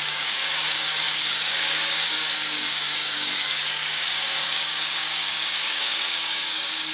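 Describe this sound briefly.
A power grinder's spinning abrasive disc grinding the steel blade of a billhook.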